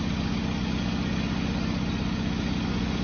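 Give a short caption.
Industrial machinery running with a steady low hum and drone.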